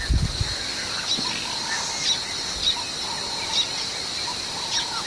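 Outdoor grassland ambience: a steady high-pitched insect drone, with short bird chirps about once a second. A few low thumps come near the start.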